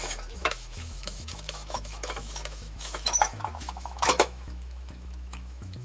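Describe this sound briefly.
Metal rubbing and scraping with irregular clinks as a rice cooker's inner pot is worked against its heater plate.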